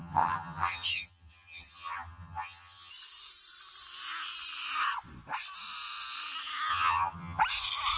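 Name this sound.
monkey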